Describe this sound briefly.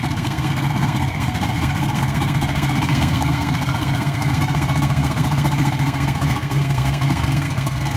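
Big-engined pro street Chevy Novas running at low speed.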